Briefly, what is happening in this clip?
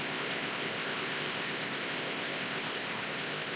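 Whitewater of the Brooks River rushing below Brooks Falls, a steady, unbroken hiss strongest in the high range.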